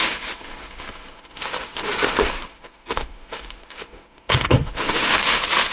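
Plastic bubble wrap crinkling as it is handled, with scattered sharp clicks; it stops for a moment near the middle, then the crinkling comes back denser and louder for the last couple of seconds.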